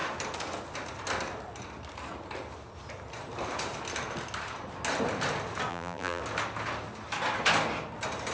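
Irregular knocks and rattles of a garage door panel, with its hinges and brackets attached, being lifted off sawhorses and swung into the door opening.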